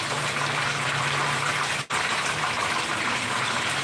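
Battered food frying in oil in a pan: a steady sizzle. The sound briefly cuts out about halfway through.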